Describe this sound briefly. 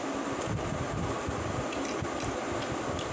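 Two people eating instant noodles with forks: scattered light clicks of forks against plates and soft chewing sounds, over a steady background hiss.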